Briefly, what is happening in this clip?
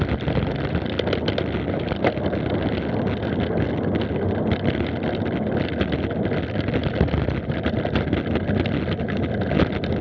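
Wind buffeting the microphone of a camera on a mountain bike riding fast over a rough dirt track, with steady tyre and drivetrain rumble and frequent sharp rattles and knocks as the bike jolts over bumps.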